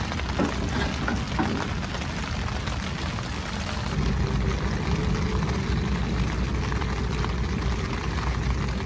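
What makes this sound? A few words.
firewood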